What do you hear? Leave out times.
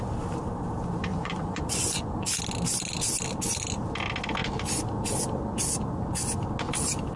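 Aerosol spray can of rust reformer being shaken, its mixing ball rattling in rapid clicks.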